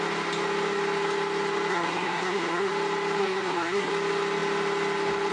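Electric kitchen mixer motor working pastry dough, running with a steady whine, then winding down in falling pitch as it is switched off at the very end.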